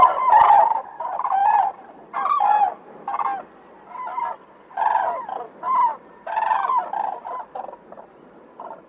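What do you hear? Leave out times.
Red-crowned cranes calling.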